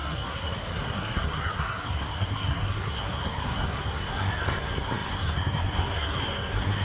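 Outdoor ambience: a steady low rumble with a faint steady high tone above it, and faint bird chirps twice, about one and a half and four and a half seconds in.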